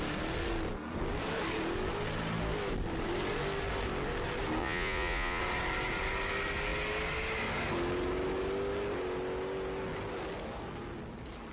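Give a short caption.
Jaguar F-Type R coupe's supercharged 5.0-litre V8 accelerating hard, its engine note climbing and dropping back as it works through the gears.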